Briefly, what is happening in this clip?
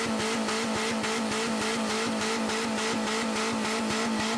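Geo's 1.3-litre four-cylinder engine held flat out at high revs, a loud steady scream with a rapid even pulsing.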